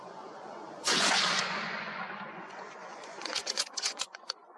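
Single hunting rifle shot about a second in, with a long echo fading away afterwards. Near the end, a quick run of sharp clicks.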